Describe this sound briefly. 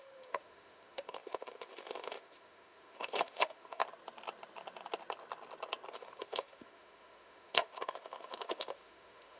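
Scattered small clicks, taps and light metallic rattles from a fuzz pedal being reassembled by hand: its bottom plate fitted and the plate's screws driven in with a hand screwdriver.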